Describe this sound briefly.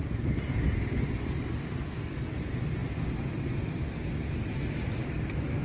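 Steady street traffic noise, mostly motorbikes running by, with no letup.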